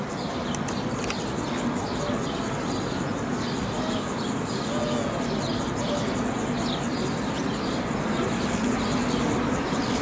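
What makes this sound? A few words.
ambience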